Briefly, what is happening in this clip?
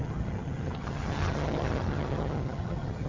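Small sea waves breaking and washing up a sandy shore, with wind buffeting the microphone.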